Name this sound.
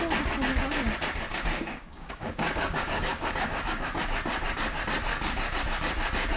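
hand tool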